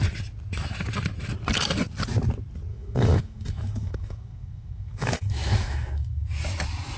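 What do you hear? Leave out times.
Hands rustling and scraping against the plastic trim under a car's dashboard while the OBD-II port flap is opened.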